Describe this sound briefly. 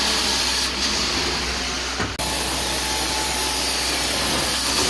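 Carpet-cleaning hot-water extraction tool under vacuum suction, fed by its hose and worked across the carpet, making a steady rushing machine noise.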